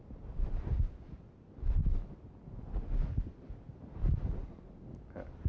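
Repeated low whooshes of air and clothing rubbing on the body-worn microphone as an arm swings through a wave motion, roughly one a second.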